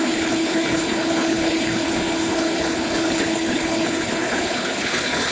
Sound effects > Other mechanisms, engines, machines
MACHMisc-Samsung Galaxy Smartphone, CU Shopvac, Turn On, Run, Off Nicholas Judy TDC
A shopvac turning on, running and turning off.